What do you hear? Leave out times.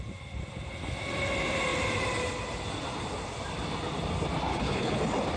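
EF210 electric locomotive hauling a long container freight train passing close by: wheels clacking over the rail joints under a continuous rush of passing wagons.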